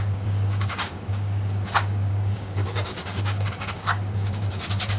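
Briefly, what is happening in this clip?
Small knife chopping shredded kunafa (kataifi) dough on a plastic cutting board: short, irregular scratchy cuts and taps on the board, over a steady low hum.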